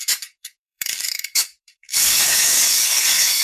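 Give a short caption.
Plastic toy mechanism: a few short bursts of ratcheting clicks.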